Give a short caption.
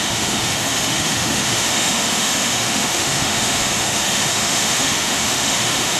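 Rotax 912 flat-four aircraft engines on a spherical airship idling steadily during a ground run, driving their caged propellers.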